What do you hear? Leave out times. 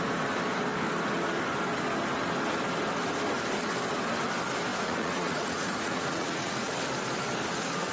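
LDPE film washing line running.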